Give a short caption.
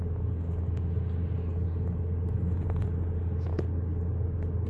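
Car driving, heard from inside the cabin: steady engine and tyre rumble.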